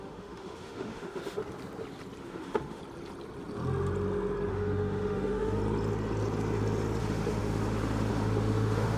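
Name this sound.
boat engine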